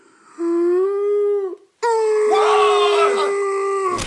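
A man's voice making a strained, drawn-out 'uhhh' moan as a puppet character, held as two long steady notes: a shorter one starting about half a second in, then a louder, slightly higher one lasting about two seconds.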